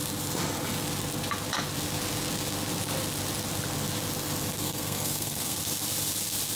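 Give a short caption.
Halved aubergines searing in olive oil on a hot stainless steel plancha, sizzling steadily, the sizzle surging louder a few times.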